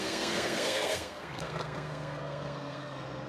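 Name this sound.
car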